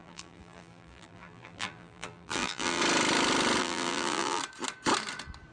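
Impact wrench hammering off a 32 mm CV axle nut. A short blip comes first, then a steady rapid hammering of nearly two seconds, then another short blip.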